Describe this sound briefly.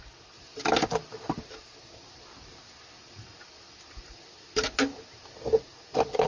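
Short clatters and knocks of objects being handled.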